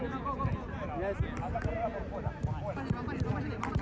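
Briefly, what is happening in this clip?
Footballs being kicked in a passing drill.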